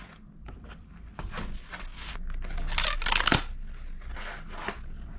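A white cardboard takeaway food box being handled and its lid pulled open, with cardboard scraping and paper rustling. The loudest scrape comes a little over two and a half seconds in.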